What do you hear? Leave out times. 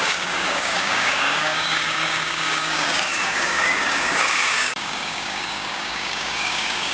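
An engine revving up, holding and easing off several times, over a steady hiss of spraying water and fire.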